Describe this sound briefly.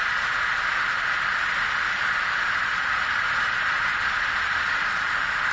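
Diesel dump truck idling steadily: an even hiss with no clear engine beat.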